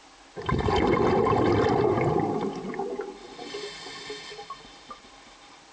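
A sudden rush of water starts about half a second in. It is loudest for about two seconds, then fades away over the next few seconds, with a brief hiss near the middle.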